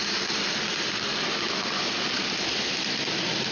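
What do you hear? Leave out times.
Model railway train running, heard from a camera riding on it: a steady rolling rattle of wheels on the track with a motor whir.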